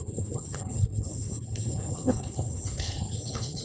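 Insects chirring in one steady high-pitched tone, with a few faint knocks and rustles from a net fish trap being handled.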